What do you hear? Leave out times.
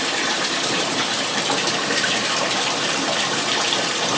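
Tap running steadily into a bathtub that is already holding water.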